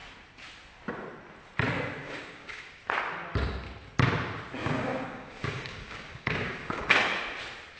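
A basketball bouncing on a concrete court: several hard thuds at uneven intervals, bunched in the middle of the stretch, with voices calling out between them.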